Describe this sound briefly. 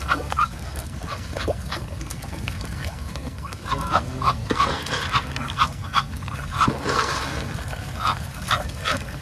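Geese and ducks calling: many short honks and quacks, one after another.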